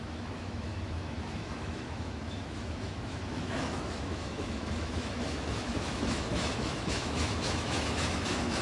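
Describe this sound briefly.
Double-stack intermodal well cars rolling past: a steady rumble of wheels on rail.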